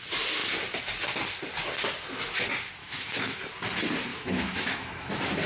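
Footsteps walking along a railway passenger car's aisle and over the vestibule floor plate between cars, an irregular series of short knocks and clicks, with soft breathing close to the microphone.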